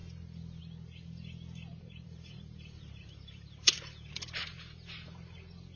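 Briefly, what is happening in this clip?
Light rustling and clicking from a fishing net being handled and cut by hand.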